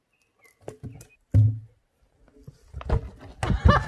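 A heavy log rolling and tumbling down a rocky slope: a few light knocks, a heavy thud about one and a half seconds in, then a run of loud clattering wooden bangs as it crashes into the logs below near the end.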